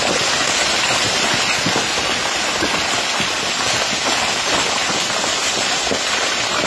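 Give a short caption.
Steady rain hiss, dotted with many short sharp ticks.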